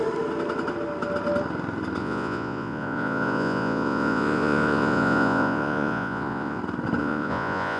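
Dirt bike engine running, heard from the rider's helmet-mounted camera, as the bike pulls away and rides along a dirt trail.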